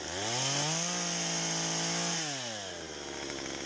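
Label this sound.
chainsaw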